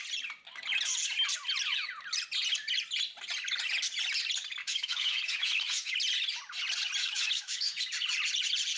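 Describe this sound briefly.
Several budgerigars chirping and singing together without a pause.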